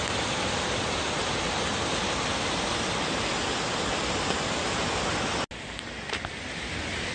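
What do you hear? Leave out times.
Steady hiss of rain falling on the forest, with scattered light ticks and knocks in the later part.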